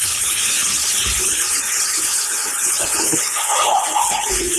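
A steady rushing, water-like hiss, with a girl's voice crying out near the end.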